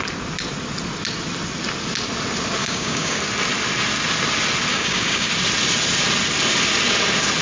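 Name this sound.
firework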